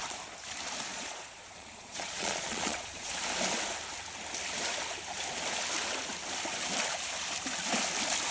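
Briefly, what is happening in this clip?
Small waves lapping and washing onto a sandy river beach, the sound swelling and easing.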